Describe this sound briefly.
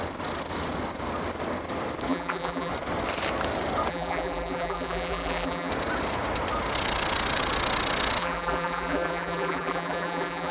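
Crickets trilling steadily in a high, pulsing chorus over a steady noisy background.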